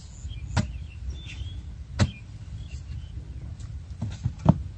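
A long-handled digging tool striking hard, dry cracked mud. Single sharp knocks come about a second and a half apart, with a few lighter knocks just before the last one, which is the loudest.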